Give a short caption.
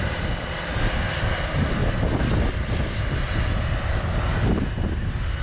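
Strong wind buffeting the microphone.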